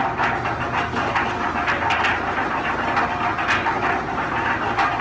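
Suncoo 5 cubic foot electric cement mixer with a 4/5 horsepower motor running empty on its first start, drum turning: a steady motor hum with irregular clacks about once or twice a second. Not super quiet.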